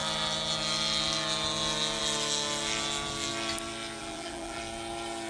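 Engine of a radio-controlled model P-47 Thunderbolt running steadily in flight, a sustained propeller note with many overtones whose pitch drifts slightly as the plane flies by.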